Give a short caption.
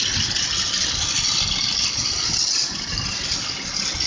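Toy train running round its track under a bed.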